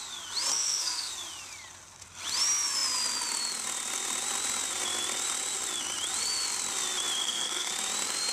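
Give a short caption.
Oregon PowerNow 40-volt battery chainsaw's electric motor running with a high whine as its chain cuts through a log. The pitch sags under load and rises when the chain frees.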